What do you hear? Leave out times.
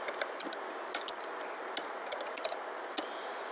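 Computer keyboard typing: irregular flurries of sharp key clicks with short pauses between them.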